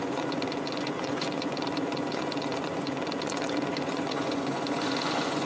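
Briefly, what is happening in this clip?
Myford ML7 lathe running steadily while a small brass nut is drilled and turned in its chuck.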